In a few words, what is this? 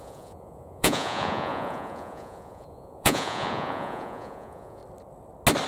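rifle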